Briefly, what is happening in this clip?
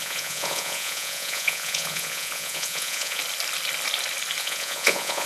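Thekua deep-frying in oil in a steel kadhai: a steady sizzle of bubbling oil, with a few light knocks as a perforated slotted spoon turns the pieces.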